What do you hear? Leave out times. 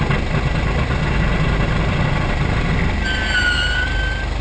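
Engine of a lifted four-wheel-drive SUV on oversized tyres running low and steady as it crawls through a shallow stream.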